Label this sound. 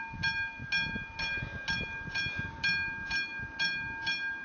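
crossing bell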